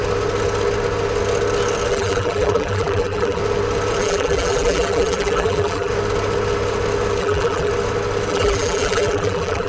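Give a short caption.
Pillar drill (bench drill press) motor running with a steady hum while a miniature bit drills through a bone guitar nut.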